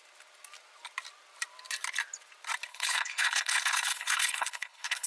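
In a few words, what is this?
metal poles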